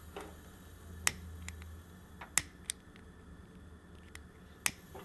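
Hand-held lighter clicking at the burner of a two-burner tabletop gas stove, a handful of sharp single clicks spaced unevenly, as the gas is being lit; the burner has not yet caught.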